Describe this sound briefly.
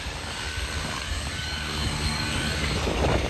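Align T-Rex 550 electric RC helicopter in flight.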